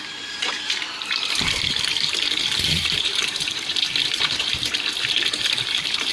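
Water starting to rush and splash down a garden water feature's stream channel about one and a half seconds in, then running steadily: pumped green water arriving to top up the pond.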